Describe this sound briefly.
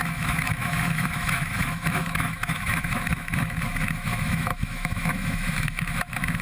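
Skis sliding down groomed packed snow, heard from a camera mounted on the ski: a steady rushing and rumbling of the ski on the snow mixed with wind on the microphone.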